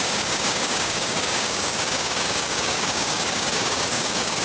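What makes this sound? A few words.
stream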